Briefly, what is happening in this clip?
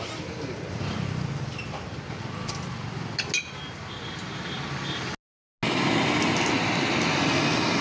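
Gas blowtorch burning with a loud, steady rush, singeing a country chicken's skin and feathers.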